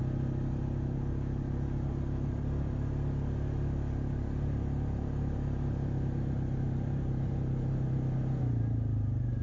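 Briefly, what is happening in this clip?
ATV engine running steadily at trail speed, heard from on board, with the rush of its drive and tyres on the dirt trail.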